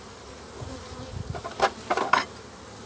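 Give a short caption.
Honeybees buzzing around an open hive, with a bee flying close past now and then in a louder pitched drone.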